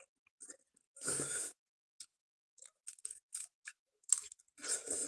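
Close-up mouth sounds of eating shellfish meat from a sauced seafood boil: wet chewing and smacking in irregular short bursts, with two longer bursts about a second in and near the end.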